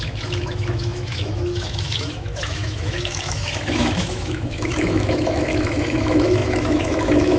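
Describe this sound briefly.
Tap water running into a stainless steel sink and splashing off a black non-stick pan as it is rinsed and rubbed by hand.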